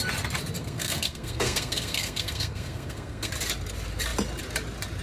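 Metal kulfi moulds clinking and scraping as they are set into the holes of a metal freezing-tank lid: a run of short sharp clicks, some ringing briefly. Under them is a steady low rumble of street traffic.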